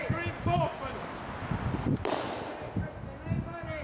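A single musket shot about two seconds in, a sharp crack with a short echo trailing off through the woods.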